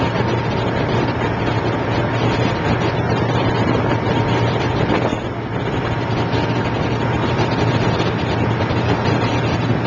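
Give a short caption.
A boat's engine running steadily under way, a constant low hum with rushing noise over it.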